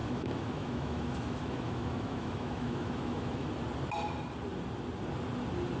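Two sharp metal-and-glass clinks as a dial pressure gauge and screwdriver are handled during gauge adjustment, the second about three and a half seconds in, louder, with a brief ring. Under them runs a steady fan-like hum.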